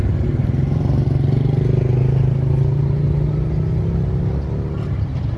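A motor vehicle's engine humming as it passes on the road, growing louder to a peak about two seconds in, then fading away.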